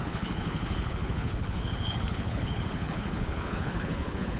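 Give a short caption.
Wind buffeting the microphone of a camera mounted on a moving electric scooter, with tyres hissing through water on wet pavement.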